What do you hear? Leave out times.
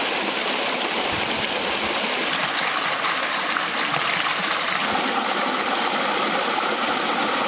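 Shallow rocky stream running, a steady rush of flowing water over stones.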